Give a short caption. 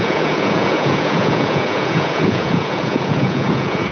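Steady rushing background noise with a faint, wavering low hum, heard through a video call.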